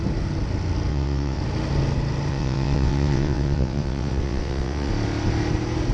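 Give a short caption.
Ducati Monster 821's L-twin engine running at road speed under a heavy rush of wind and road noise.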